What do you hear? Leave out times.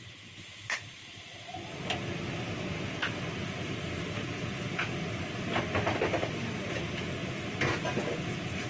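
Kitchen clatter.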